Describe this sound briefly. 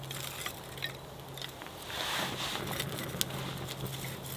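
A tinder bundle and split kindling catching fire: rustling and handling of the burning bundle and sticks.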